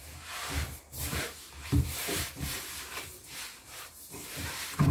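Gloved hands rubbing and kneading a crumbly semolina-and-flour dough in a wooden bowl: a run of soft scraping strokes, with a dull thump near the end.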